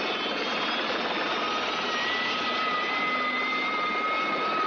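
Helicopter turbine engine and rotor running at full power during take-off: a steady dense roar, with a high whine that comes in about two seconds in and rises slightly.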